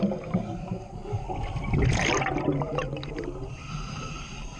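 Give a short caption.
Underwater breathing through a scuba regulator.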